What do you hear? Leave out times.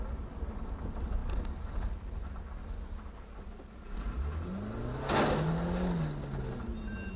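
Dashcam recording of a car driving on a winter road: steady engine and tyre rumble.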